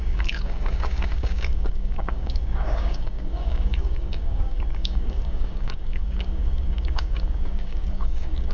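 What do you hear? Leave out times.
Close-miked mouth sounds of eating shellfish: chewing and biting, with scattered wet clicks and smacks, over a steady low hum.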